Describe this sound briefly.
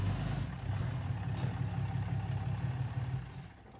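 Heavy-duty pickup truck engine running loudly as the truck pulls in towing a gooseneck trailer.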